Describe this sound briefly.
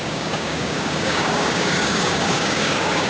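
Steady rushing background noise that slowly grows louder.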